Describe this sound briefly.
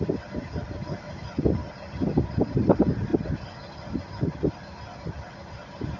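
A CSX SD70ACU diesel-electric locomotive running close by.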